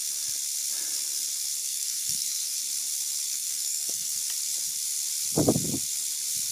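Mojave rattlesnake (Crotalus scutulatus) rattling its tail in a steady, high, hissing buzz: a defensive warning from a coiled snake that has been nearly stepped on. A brief low sound breaks in about five seconds in.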